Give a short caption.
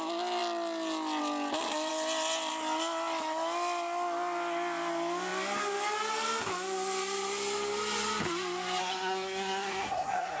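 Race car engines at full throttle on a hillclimb, revving up and dropping back with each gear change.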